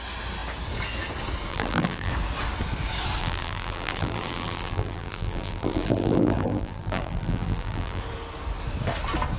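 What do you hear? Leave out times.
Scattered clanks and knocks of scrap metal being handled, over a steady low rumble and hiss.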